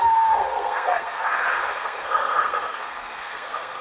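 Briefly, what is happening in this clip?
Wavering howls over a steady hiss.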